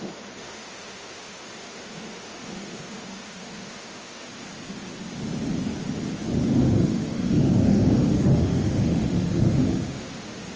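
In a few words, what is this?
hail storm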